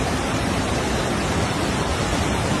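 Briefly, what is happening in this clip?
Flash flood of muddy water rushing down a rocky wadi: a loud, steady rushing noise.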